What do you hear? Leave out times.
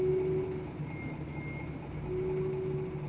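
Interior of a Scania L94UB single-deck bus.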